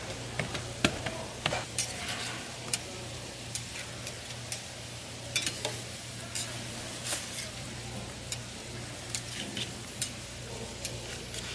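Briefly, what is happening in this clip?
Handmade tteokgalbi (minced-meat patties) sizzling in oil on a flat stainless-steel griddle, with frequent sharp pops and clicks of a metal spatula turning them.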